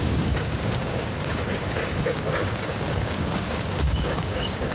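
Open-field ambience: a steady hiss with scattered small ticks and a few faint short bird chirps about two-thirds of the way in.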